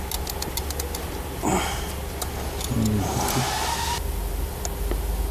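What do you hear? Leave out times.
Scattered light metallic clicks and taps of hand tools and engine fittings being handled.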